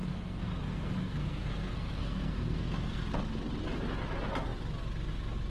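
Nissan Urvan van's engine idling, a steady low hum, with two brief knocks past the middle.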